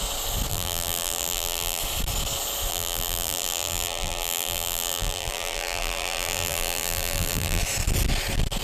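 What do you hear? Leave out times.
Angle grinder with a thick grinding wheel running with a steady whine while a steel knife blade is ground against the wheel to sharpen it, the grinding noise shifting as the blade is moved across the wheel.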